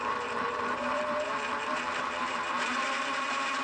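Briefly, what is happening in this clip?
Zero MX electric motorcycle's motor driving the chain and rear sprocket with the wheel off the ground, a whine together with chain whir. It speeds up and slows down several times.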